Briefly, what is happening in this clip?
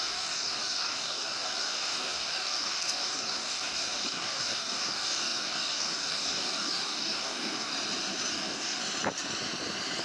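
Tram-stop ambience: steady wind rush on the microphone with faint voices while a Tatra T3 tram stands at the platform.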